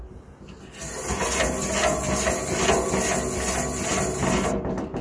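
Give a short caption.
A file in an Atlas hand filer rasping against a steel tooth of a circular sawmill blade.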